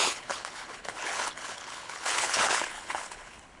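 Footsteps crunching through dry fallen leaves and twigs, about three steps with small snapping clicks between them.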